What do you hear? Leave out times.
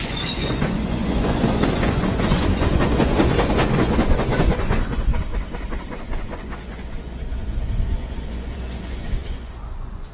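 Freight train of boxcars and tank cars rolling past on a curve, wheel flanges squealing in thin high tones over the steady rumble and clack of the wheels.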